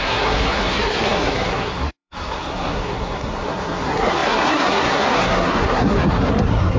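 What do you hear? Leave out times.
Sea waves washing in on a rocky shore.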